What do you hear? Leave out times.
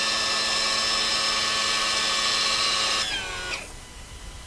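Electric motor driving a hydraulic pump, running with a steady whine as it lowers an outboard motor bracket.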